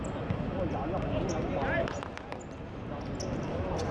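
A football being kicked on a hard outdoor pitch: a few sharp knocks about halfway through, as the ball is dribbled, with players and onlookers calling out throughout.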